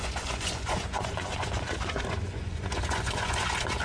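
Water from a garden hose running into a bucket heaped with swelling white foam, with a dense, irregular crackle and splashing.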